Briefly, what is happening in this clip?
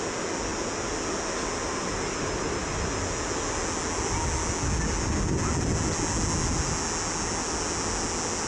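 Steady rushing of a river heard from the hillside above, with wind in the vegetation.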